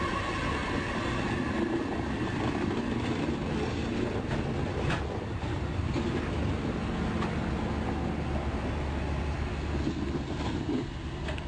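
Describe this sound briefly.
Freight train cars rolling past close by: a steady rumble of steel wheels on the rails, with a few sharp clacks.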